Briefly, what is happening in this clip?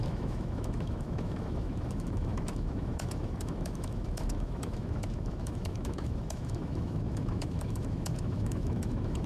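Typing on a slim white Apple keyboard: quick, irregular key clicks, a few louder than the rest, over a steady bed of light rain.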